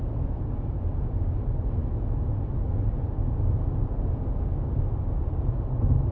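Steady low rumble of a car's engine and tyres, heard from inside the cabin through a dashcam microphone.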